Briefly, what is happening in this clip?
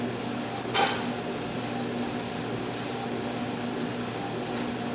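Laser engraver running during an engraving pass on metal plates.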